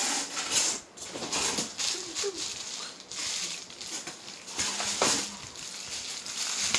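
Plastic wrapping crinkling and rustling as a vacuum cleaner part is pulled out of its cardboard box, with a few knocks.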